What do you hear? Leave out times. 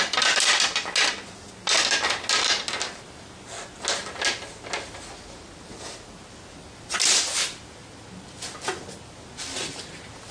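Wooden balls on a pendulum wave machine clacking against a wooden stick and each other as they are caught and lined up, in scattered bursts of sharp clicks and knocks.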